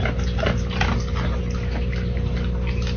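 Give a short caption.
Dog chewing a small crunchy biscuit treat: soft, irregular crunches and mouth clicks over a faint steady hum.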